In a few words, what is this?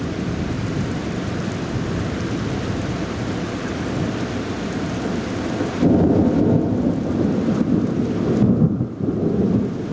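thunderstorm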